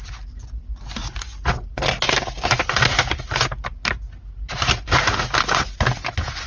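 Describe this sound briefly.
Paper sticker packets and printed paper sheets rustling and sliding as they are handled and packed.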